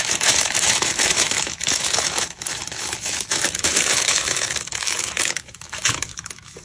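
Thin clear plastic packets crinkling and crackling as they are handled and opened. The crinkling is dense for about five seconds, then thins to a few faint crackles.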